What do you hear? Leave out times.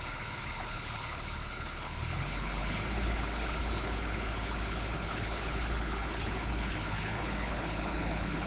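Diesel engine of a CAT 301.7D mini excavator running steadily.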